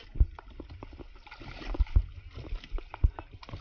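Sea water sloshing and slapping against the side of an outrigger boat, with several irregular low thumps.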